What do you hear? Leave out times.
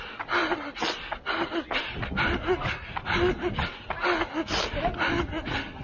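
A runner breathing hard at sprint pace, rhythmic panting with short voiced exhalations, over quick regular footfalls on pavement.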